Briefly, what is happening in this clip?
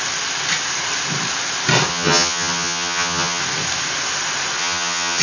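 Vegetables and chicken sizzling steadily in hot oil in a cooking pan.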